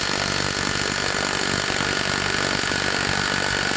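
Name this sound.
impact wrench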